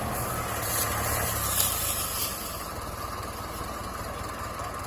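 Diesel tractor engines idling with a low, even throb that drops a little in level about two and a half seconds in.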